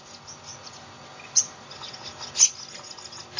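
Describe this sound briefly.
Sunbird (sogon) singing: long bouts of rapid, high-pitched chirping and twittering, broken by two short pauses.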